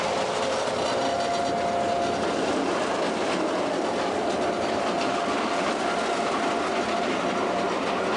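Diesel locomotive running, heard inside the driver's cab: a loud, steady mechanical din with a faint whine in it.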